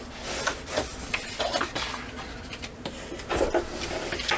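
Sheets of heat transfer vinyl being handled and shuffled: scattered light clicks and rustles, the sharpest about four and a half seconds in.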